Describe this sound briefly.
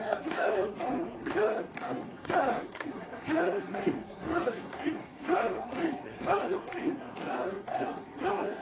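Many male mikoshi bearers shouting a rhythmic carrying chant together, short calls repeating in a steady beat as they shoulder and bounce the portable shrine. Sharp clicks run through the chanting.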